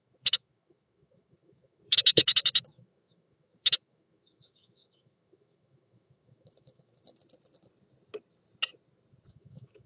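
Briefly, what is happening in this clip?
Newly hatched tit nestlings begging inside a wooden nest box. A few short bursts of rapid high cheeping come first.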